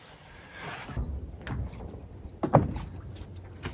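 A few hollow knocks and thumps on a floating wooden log dock, as of footsteps and gear moving on it, over a low rumble of wind on the microphone; the loudest knock comes near the end. The chainsaw is not running.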